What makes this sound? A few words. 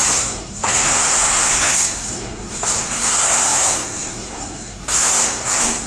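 rug cleaning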